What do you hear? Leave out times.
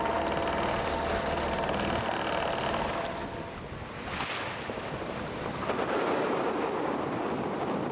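Wind buffeting the microphone and water washing along a sailboat's hull under sail.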